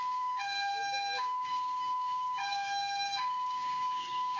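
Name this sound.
siren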